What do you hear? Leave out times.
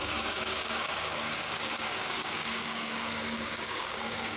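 Greenmax N-scale model of a Keikyu 2100 series electric train running along the track: a steady whirring hiss with irregular sharp ticks from the wheels over the rail joints, growing louder as the train comes close and passes.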